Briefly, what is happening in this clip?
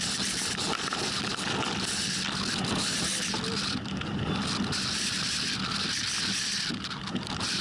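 Steady rushing noise of wind and a vehicle driving on a wet road, with no breaks.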